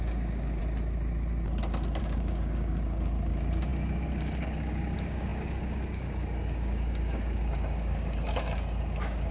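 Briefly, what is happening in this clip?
A tractor engine idling steadily, with occasional sharp cracks of twigs and branches snapping underfoot.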